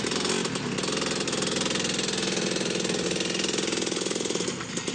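Racing go-kart engines running at high revs as karts pass close by, a rapid buzzing rattle that dips briefly near the end before the next kart comes through.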